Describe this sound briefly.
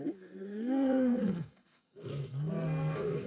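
Lions roaring: two long moaning roars that rise and fall in pitch.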